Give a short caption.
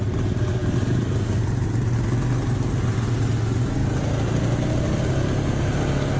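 ATV engine running steadily.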